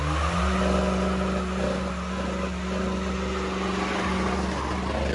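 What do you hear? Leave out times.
Car engine held at high revs with tyres screeching.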